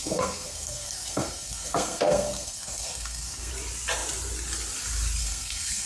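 Sliced collard greens sizzling in hot olive oil and garlic in a frying pan: a steady frying hiss with a few short, sharper crackles as the leaves are moved.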